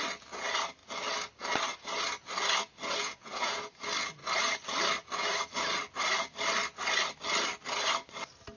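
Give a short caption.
Hand saw cutting through a small log.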